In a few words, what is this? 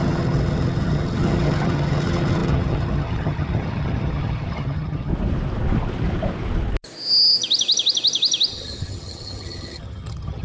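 boat motor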